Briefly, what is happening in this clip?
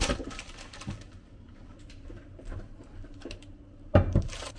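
Knocks and clatter of a heavy enamelled cast-iron Dutch oven and its lid being handled on a countertop, a few separate clunks over a steady low hum.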